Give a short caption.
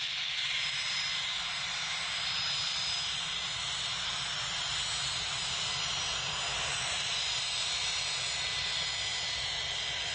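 Gulfstream business jet's two rear-mounted turbofan engines running at taxi power: a steady high whine over a rush of jet noise.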